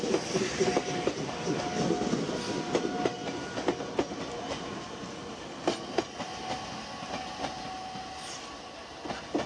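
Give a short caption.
Meitetsu 100 series electric train pulling out of a station: its wheels clack over the rail joints, under a steady tone from the train that sounds like a fire alarm. The sound builds as the train passes and fades as it pulls away.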